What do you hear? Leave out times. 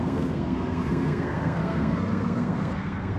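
Dirt-track race car engines running hard, rising and falling in pitch as they rev, with cars passing.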